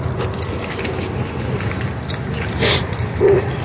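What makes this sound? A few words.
dog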